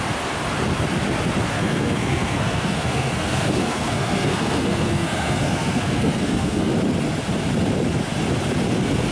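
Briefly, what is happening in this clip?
Small waves breaking and washing up a sandy beach, with wind buffeting the microphone.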